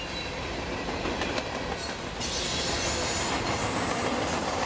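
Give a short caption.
Norfolk Southern manifest freight train rolling past: a steady rumble and clatter of freight-car wheels over the rails, with faint wheel squeal now and then. The last cars are the yellow Herzog rail-train cars.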